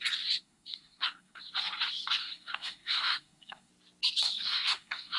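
A string of short, irregular rustling and scratching noises over a faint steady hum.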